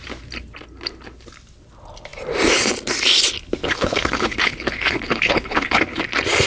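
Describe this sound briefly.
King crab shell and meat handled close to the microphone. Scattered sharp cracks and clicks come as meat is pulled from the crab's body.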